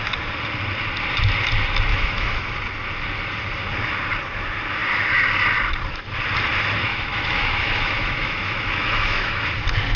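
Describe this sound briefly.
Skis sliding and scraping over packed snow on a downhill run, with wind buffeting the microphone.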